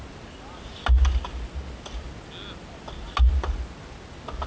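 Axe chopping into a 12-inch aspen log in an underhand chop: two heavy strikes a little over two seconds apart, each followed by a few lighter knocks.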